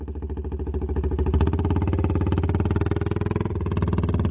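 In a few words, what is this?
ATV engine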